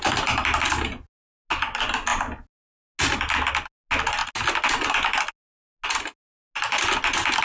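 Typing on a computer keyboard: six quick runs of keystrokes, each about a second long, with short silent pauses between them.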